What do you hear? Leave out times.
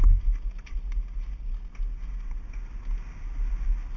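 Mountain bike descending a rough dirt trail.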